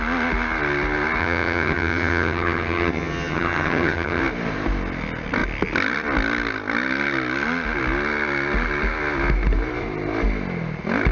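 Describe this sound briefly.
Sport quad engine heard onboard, revving up and falling off again and again as the rider accelerates and shifts through the track's turns and bumps, with a few sharp knocks and some clatter from the chassis over rough ground.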